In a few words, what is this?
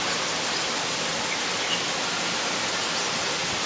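bird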